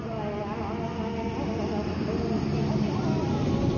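A person's voice over a steady low rumble that grows slightly louder toward the end.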